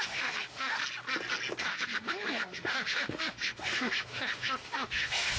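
A flock of ducks quacking rapidly and constantly, many at once, as feed arrives. Near the end comes a short rush of grain poured through the wire mesh.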